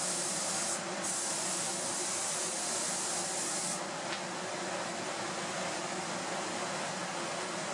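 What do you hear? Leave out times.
Compressed-air gravity-feed spray gun hissing as it sprays a clear coat.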